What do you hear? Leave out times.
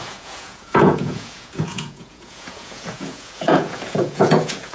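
Wooden boards of a bird box being handled and knocked together on a wooden workbench, with a cordless drill running in short spells as screws are driven.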